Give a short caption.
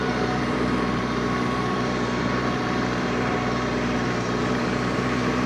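TYM T264 subcompact tractor's three-cylinder diesel engine running steadily under load while the front loader and grapple lift and carry a clump of roots, with a thin high whine that comes and goes.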